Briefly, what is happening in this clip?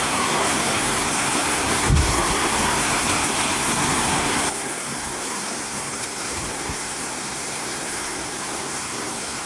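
Shallow creek rushing over stones, a steady wash of water noise.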